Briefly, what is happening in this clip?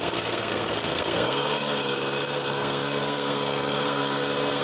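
Small moped engine running under throttle while riding through dirt and mud.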